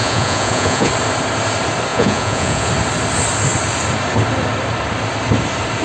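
Passenger train running, heard from on board: a steady rumble and hiss of wheels on the rails, broken by a few sharp clanks at irregular intervals as the wheels pass over rail joints.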